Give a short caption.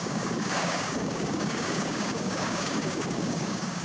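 Hydraulic excavator's diesel engine running steadily under load as it tears into a building, with brief crashes and scraping of falling demolition debris a few times.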